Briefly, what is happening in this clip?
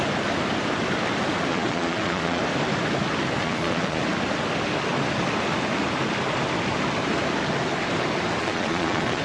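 Waterfall on the Rio Ave: a steady rush of falling water.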